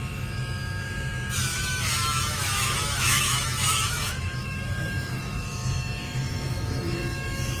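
Dremel rotary nail grinder running with a steady high whine. From about 1.2 to 4.2 seconds in, it grinds a dog's toenail: a louder gritty rasp, with the motor's pitch wavering under the load.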